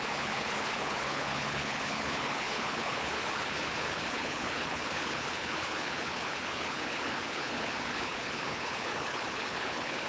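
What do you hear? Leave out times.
Heavy rain pouring steadily onto trees, a continuous even hiss.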